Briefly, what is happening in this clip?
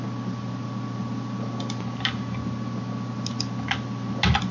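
Computer keyboard keystrokes and clicks, scattered single taps.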